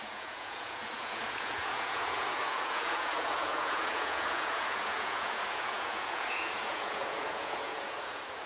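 Traffic noise of a vehicle passing, rising to its loudest two and a half to three and a half seconds in and then fading away. A brief higher sound comes near the end.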